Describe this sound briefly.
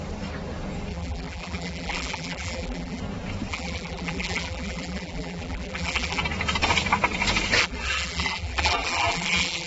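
Dwarf hamsters' paws pattering and scrabbling on a green plastic exercise wheel as they run in it, with light clicks and rattles of the wheel over a steady low hum.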